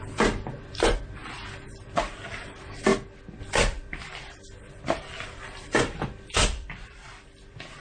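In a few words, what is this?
dough slapping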